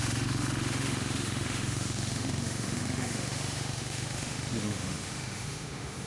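A motor vehicle's engine, most like a motorcycle's, running steadily nearby and slowly fading.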